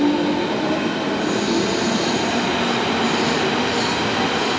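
Berlin S-Bahn electric train moving through the station: a steady rush of wheel and running noise with faint squealing tones and a few brief high hisses.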